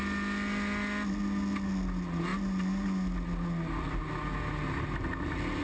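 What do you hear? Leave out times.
Toyota MR2 (AW11) race car's 4A-GE four-cylinder engine, heard from inside the stripped cabin, pulling hard under racing load. Its pitch rises and falls, with several sudden drops at gear changes.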